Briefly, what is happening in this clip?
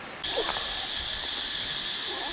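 Outdoor evening ambience.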